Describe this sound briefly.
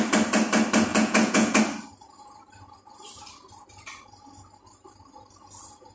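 A spoon beating a mixture in a plastic tub.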